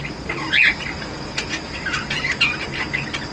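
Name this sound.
cockatiel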